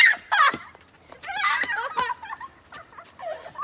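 Girls shrieking: a loud, high rising scream at the start, then shorter squealing cries that fade as they run off.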